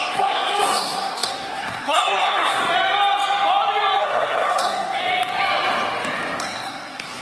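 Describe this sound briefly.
Basketball game sounds in a large, echoing gym: a ball bouncing on the hardwood floor and voices calling out.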